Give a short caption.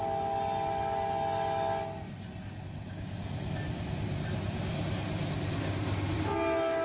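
Diesel freight locomotive's multi-tone air horn blowing two long blasts, a short one and a final long one, the long-long-short-long signal for a grade crossing, over the steady rumble and wheel clatter of freight cars rolling past on the rails.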